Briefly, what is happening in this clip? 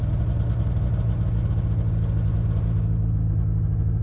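Snowmobile engine running at a steady cruising speed.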